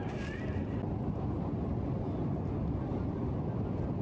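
Wind buffeting the phone's microphone: a loud, steady rush of low noise.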